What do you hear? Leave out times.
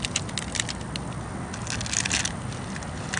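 Golf cart packaging being torn open and crumpled.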